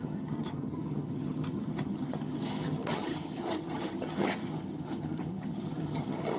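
Steady low machine hum, with one sharp click about three seconds in and a few faint ticks.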